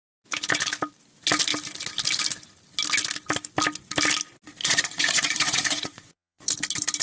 Recorded two can / tins with beer